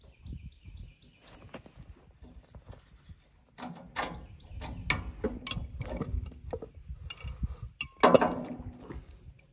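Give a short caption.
Clinks and knocks of a sawmill trailer's steel support jack being handled and set down on a wooden block.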